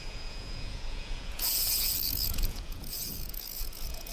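Fishing reel ratcheting in a rasping spell about one and a half seconds in, then in shorter spurts, over steady wind rumble on the microphone.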